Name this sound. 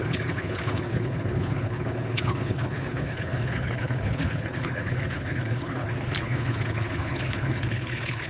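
boat engine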